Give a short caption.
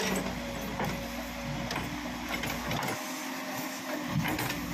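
Escorts backhoe loader working: a steady engine and hydraulic hum, with scattered knocks and clanks as the rear bucket digs into the soil.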